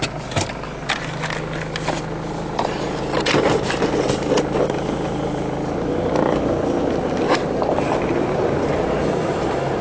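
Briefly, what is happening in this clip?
Mitsubishi Montero 4x4 getting under way on a rough dirt track.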